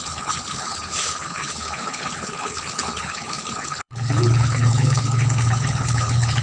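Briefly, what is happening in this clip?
Fish and tomato broth simmering in a wok on a portable gas stove: a steady bubbling hiss. It gets louder.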